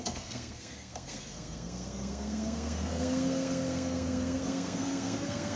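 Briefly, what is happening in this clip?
Garbage truck's diesel engine running.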